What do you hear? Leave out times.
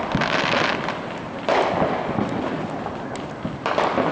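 Fireworks going off.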